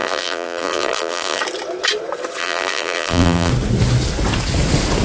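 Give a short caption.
Packaging being handled: a run of sharp crackles and clicks from the cardboard box and its packing tape.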